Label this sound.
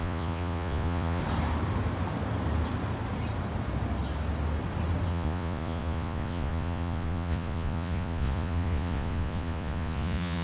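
traffic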